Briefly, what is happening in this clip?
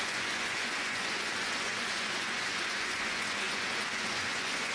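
Concert-hall audience applauding steadily, a dense, even patter of many hands clapping that neither builds nor fades.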